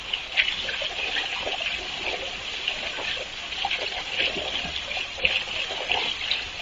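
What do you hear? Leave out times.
Water trickling steadily into a small garden pond.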